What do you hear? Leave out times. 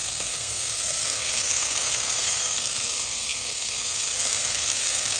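Catfish pieces sizzling as they fry in oil in a kazan, a steady loud hiss.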